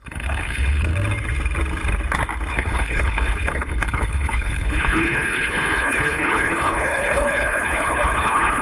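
Rear hub motor of an electric bike whining, its pitch rising steadily through the second half as the bike speeds up. Under it runs a loud steady low rumble, with rattling and clicks in the first half.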